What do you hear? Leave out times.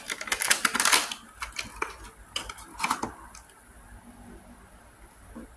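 Unboxing handling sounds: a cardboard box and a clear plastic blister tray being handled, with scattered sharp clicks.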